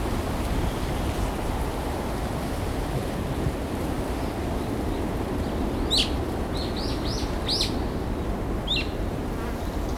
In the woods, Birds singing, the wind
Zoom H2n MS +XY
Lüdao Township, Taitung County, Taiwan, 30 October 2014